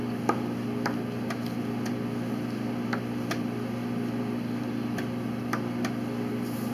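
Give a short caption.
Steady low background hum, with a dozen or so scattered sharp clicks of chess pieces being set down on the board and taps on the chess clock.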